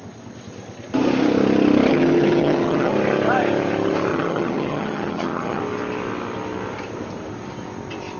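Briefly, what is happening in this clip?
A motor vehicle engine running.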